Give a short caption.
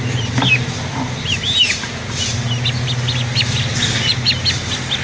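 Ducklings peeping: many short, high-pitched peeps scattered throughout, over a steady low hum.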